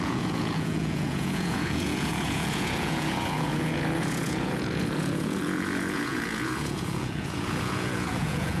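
Motocross dirt bike engines running hard on the track, their pitch rising and falling as the throttle is opened and closed.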